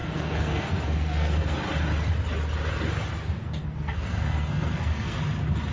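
Car ferry's diesel engines running steadily underway, a low drone heard inside the wheelhouse, with a broad rushing noise above it.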